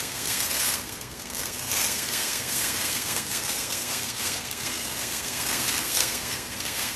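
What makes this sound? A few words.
paper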